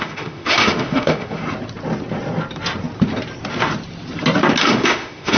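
Power supply cables rustling and their plastic connectors clicking as they are handled and plugged into a computer's optical drive power socket, with a run of sharper clicks about four and a half seconds in.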